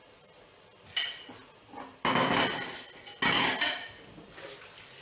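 Kitchen crockery and cutlery being handled: a ceramic plate and a knife clink once about a second in, then clatter twice more loudly as they are set down on the counter.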